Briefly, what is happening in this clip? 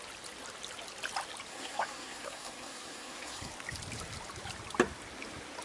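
Shallow river water trickling and lapping.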